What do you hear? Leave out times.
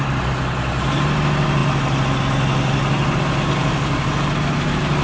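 Case CS 150 tractor's diesel engine running steadily while driving across a field.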